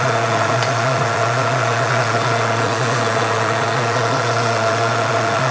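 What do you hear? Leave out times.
Metal lathe running steadily with a constant hum while the bore of a spinning aluminium part is cut out.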